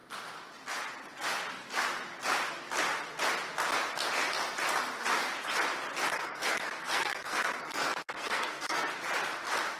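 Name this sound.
audience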